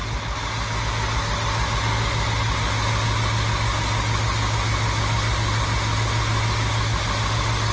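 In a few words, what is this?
car engine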